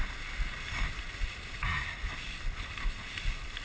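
Dog sled runners hissing steadily over packed snow, with a couple of sharper scrapes as the sled jolts along the trail.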